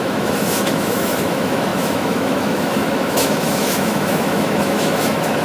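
Steady, faint room noise heard from behind glass, with a few soft rustles. The distant helicopter makes no distinct rotor sound.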